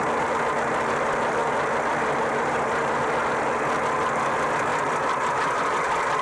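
New Holland 3630 tractor's diesel engine running steadily under heavy load as it pulls an overloaded trailer, the load heavy enough to lift the tractor's front wheels off the ground.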